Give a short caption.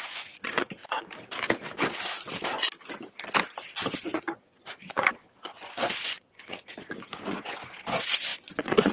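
Cardboard boxes and packaging handled and pulled apart while light bulbs and lamp parts are unpacked: a run of irregular rustles, scrapes and crinkles with small knocks.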